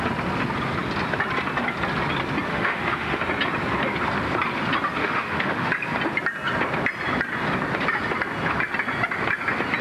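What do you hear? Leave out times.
Coal hopper wagons rolling past in a long train, a steady clatter and rumble of wheels over the rail joints.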